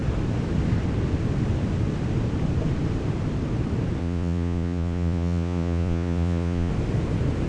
Soundscapes > Nature
waves move pebbles - short - montana de oro - 01.02.24
A wave breaks on the shore, giving a voice to stones. Montaña de Oro, California Recorded with Zoom H6 xy or ms mic I don't remember which